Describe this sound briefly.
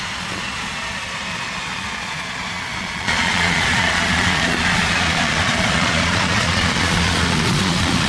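A vehicle driving: steady road and wind noise with a faint whine falling slowly in pitch.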